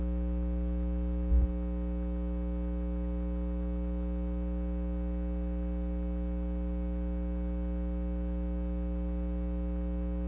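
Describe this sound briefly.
Steady electrical mains hum, a low drone with a row of higher overtones.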